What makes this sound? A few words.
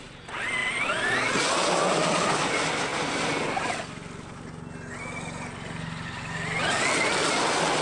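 RC truck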